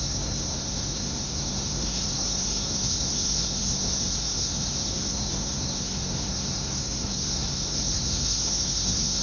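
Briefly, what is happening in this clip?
Chorus of Brood X periodical cicadas (17-year cicadas).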